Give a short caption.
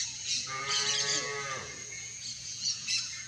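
Cattle lowing.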